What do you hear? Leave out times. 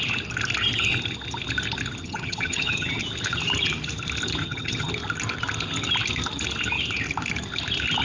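Water dripping and trickling: many small, irregular drips and splashes over a faint steady wash of running water.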